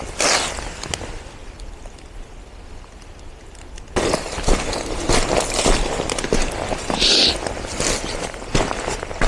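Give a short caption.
Footsteps of a person in waders walking over streambank gravel and dry leaf litter: irregular crunching steps with short pauses.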